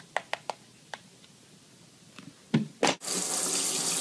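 A few light clicks and taps, then about three seconds in a sharp click and a handheld shower sprayer starts spraying water steadily over a cat in a tub.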